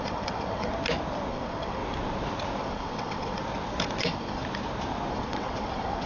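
A carving knife cutting between the tines of a nectarine-wood fork: faint ticking cuts with two sharp clicks about three seconds apart, and a softer scrape near the end.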